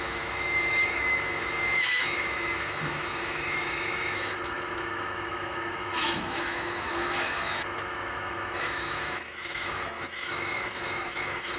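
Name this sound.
saw blade grinder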